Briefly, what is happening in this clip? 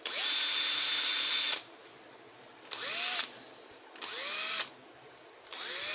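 DCA ADJZ18-10E cordless drill motor run free in the air in a series of short trigger pulls, each spinning up with a rising whine.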